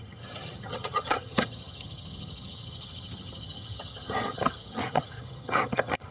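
A bee smoker being worked: a few short puffs of its bellows and a sharp metal clank or two as its lid is snapped shut, over a steady background hum of insects.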